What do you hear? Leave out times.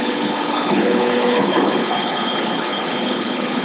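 Hydraulic power pack of a 60-ton deep-draw press running steadily, its electric motor and pump giving a whine made of several steady tones.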